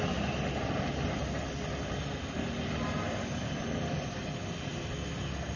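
Water boiling hard in an aluminium pot over a gas flame: steady bubbling with the even noise of the burner underneath.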